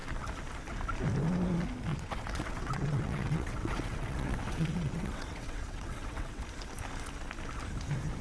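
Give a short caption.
Mountain bike descending a rocky gravel singletrack at speed: a constant low wind rumble on the camera microphone, with tyres crunching over gravel and stones and frequent clicks and rattles from the bike over bumps.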